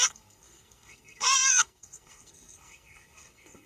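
Newborn goat kid bleating: two short bleats right at the start, then about one and a half seconds in one longer bleat with a quavering pitch.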